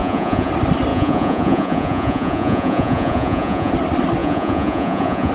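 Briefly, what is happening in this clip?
Steady mechanical hum of a running machine, even and unchanging, with a low drone under it.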